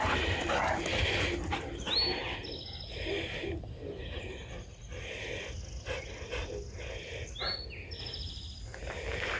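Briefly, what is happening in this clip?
Spanish Mastiff and American Akita puppies romping.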